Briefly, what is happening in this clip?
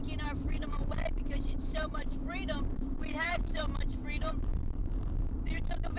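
A car's steady road and engine drone heard from inside the cabin while driving, a constant low hum with a voice talking on and off over it.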